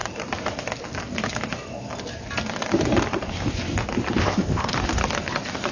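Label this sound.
rain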